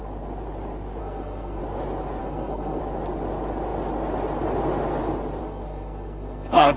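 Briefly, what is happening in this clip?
A car speeding off.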